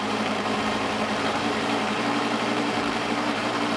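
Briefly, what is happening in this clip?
Lamborghini Gallardo LP560-4's V10 engine running through a straight-pipe exhaust right after a cold start.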